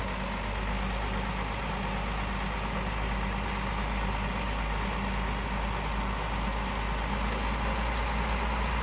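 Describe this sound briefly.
Heavy Hyundai logging truck's diesel engine running steadily with a loud mechanical din.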